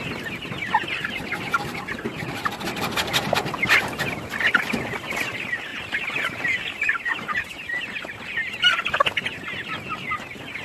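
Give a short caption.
A flock of young chickens clucking and cheeping without a break, many birds at once.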